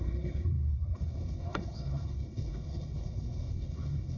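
Stiff brush scrubbing softened, blistered paint off a die-cast metal model car body, a faint scratchy rubbing, with a single sharp click about two seconds in.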